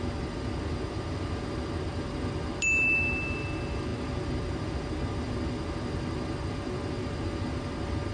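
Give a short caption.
Steady flight-deck noise of a Boeing 737-800 in flight: airflow rush with a low hum.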